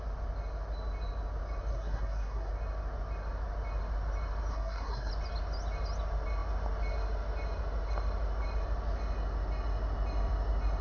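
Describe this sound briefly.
EMD SD90/43MAC diesel-electric locomotives approaching at the head of a freight train, with a steady low engine and wheel rumble that grows louder.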